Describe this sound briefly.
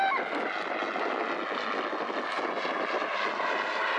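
Gyroplane's engine and pusher propeller droning in a display flypast: a steady drone with a slight waver in pitch.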